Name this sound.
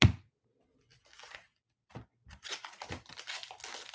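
card pack wrapper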